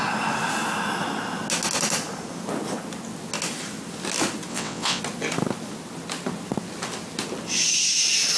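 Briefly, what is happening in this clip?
Sound-poetry mouth sounds from a solo performer: a breathy, rasping exhale.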